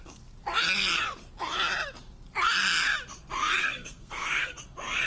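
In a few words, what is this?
baby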